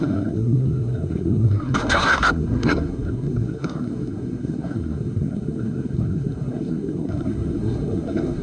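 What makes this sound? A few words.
boat engine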